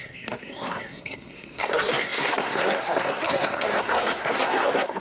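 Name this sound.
water splashing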